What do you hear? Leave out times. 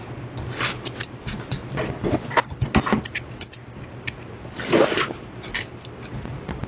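Typing on a computer keyboard: irregular runs of key clicks with pauses between them.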